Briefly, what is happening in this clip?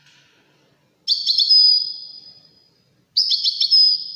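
A songbird singing high, quick trilled phrases.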